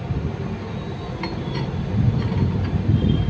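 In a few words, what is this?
spanner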